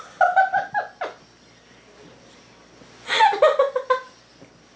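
A girl laughing in two bursts of short repeated ha-ha sounds, one in the first second and another about three seconds in.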